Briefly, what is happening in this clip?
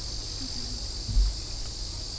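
Steady high-pitched chorus of insects singing, with an uneven low rumble underneath.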